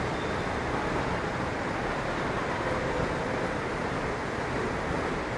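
Steady rushing ambient noise of a metro station, even and unbroken.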